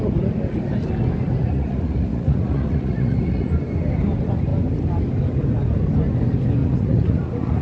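Busy outdoor pedestrian-street ambience: a steady low rumble with the chatter of passers-by mixed in.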